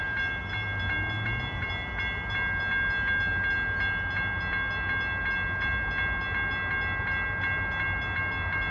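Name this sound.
crossing bell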